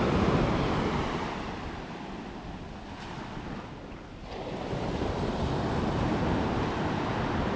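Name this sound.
ocean waves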